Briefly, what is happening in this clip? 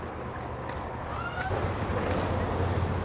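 Skateboards rolling on rough concrete, a steady grinding rumble of the wheels, broken by repeated sharp clacks of boards popping and landing.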